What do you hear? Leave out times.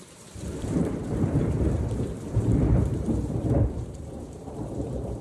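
Heavy rain falling steadily.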